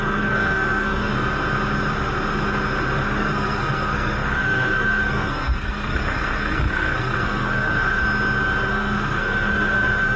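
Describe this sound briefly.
McDonnell Douglas MD500C (Hughes 369HS) helicopter heard from inside the cockpit in flight: the steady high whine of its Allison 250 turboshaft over the drone of the rotor and gearbox.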